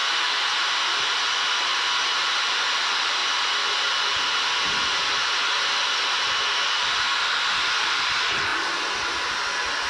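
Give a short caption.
Corded electric drill fitted with a carving bit, running steadily as it grinds wood out of a bonsai trunk.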